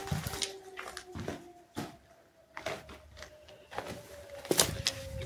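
Irregular footsteps scuffing over concrete rubble and pushing through tall weeds, with a faint steady hum in the background that sinks slowly in pitch.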